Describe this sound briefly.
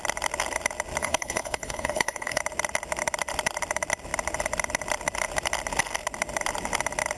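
Steady wind rush and road noise on a handlebar-mounted camera of a road bike riding at speed, with a steady hum running through it.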